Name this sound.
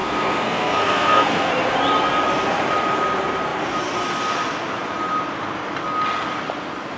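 reversing alarm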